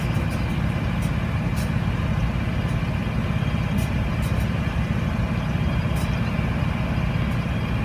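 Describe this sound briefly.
CSX diesel freight locomotives moving slowly past with an intermodal train: a steady low engine rumble with faint clicks.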